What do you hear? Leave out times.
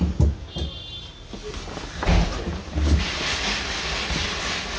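Handling noises from fitting a headliner inside a car cabin.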